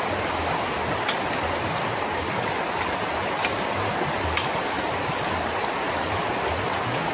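Steady rushing of running stream water, with a few light clicks about a second and a half, three and a half and four and a half seconds in.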